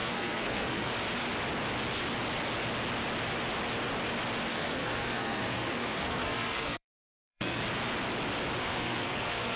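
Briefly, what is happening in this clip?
Loud, steady rush of wind and propeller noise picked up by the onboard camera of a foam RC model airplane in flight, with a low steady motor hum underneath.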